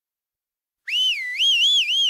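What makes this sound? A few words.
clock and whistling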